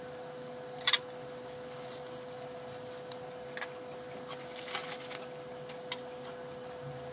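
Light handling sounds as a small circuit card's chip is wiped with a tissue: a few short clicks and rustles, the sharpest about a second in, over a steady faint hum.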